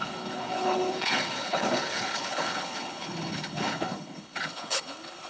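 Open electric trolley car coming to rest, its metal running gear clicking and rattling, with a sharp clank about a second in and another half a second later.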